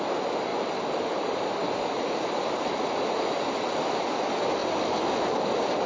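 Whitewater rapids rushing steadily around a raft, a little louder about five seconds in.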